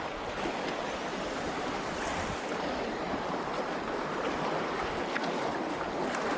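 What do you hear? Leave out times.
Rushing white water of river rapids, with waves splashing around a sea kayak's bow and wind on the microphone.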